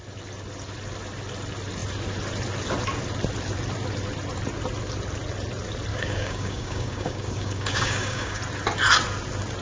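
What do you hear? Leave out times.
Spoon stirring a tomato tadka in a stainless steel pan, with scattered short scrapes of the spoon against the pan as it fries quietly, over a steady low hum.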